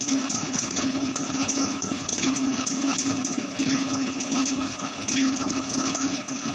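Electric dough mixer running, its hook kneading a mass of bread dough in a stainless steel bowl. The motor gives a steady hum, with a repeating light clatter of the hook and dough against the bowl.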